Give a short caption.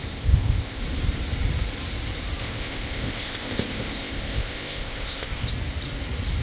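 Outdoor background noise.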